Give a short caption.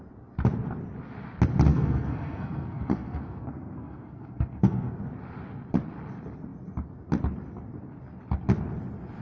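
Fireworks display.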